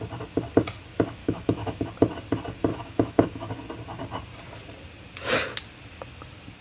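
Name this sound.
pen writing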